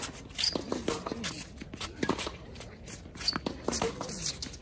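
Tennis rally on a hard court: rackets striking the ball and the ball bouncing, a sharp pop every second or two, the loudest about a second in, with a racket hit about four seconds in.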